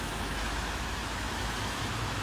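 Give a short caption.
Heard from inside a moving bus in rain: engine and road noise whose pitch rises and falls as it drives.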